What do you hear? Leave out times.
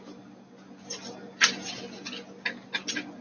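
2020 Panini Select football cards being handled and flipped through by hand: scattered sharp clicks and swishes of stiff card stock sliding and snapping against each other.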